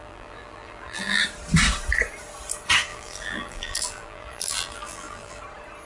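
A scatter of faint clicks and soft handling noises, the sharpest clicks about one and a half and two and a half seconds in, from hands working a small device and cable.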